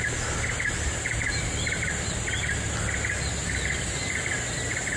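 An insect chirping in short pulses of rapid ticks, about twice a second, with a few faint higher chirps.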